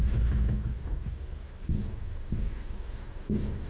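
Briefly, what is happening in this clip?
Marker pen writing on a whiteboard: a string of short strokes and taps with faint squeaks, over a steady low hum.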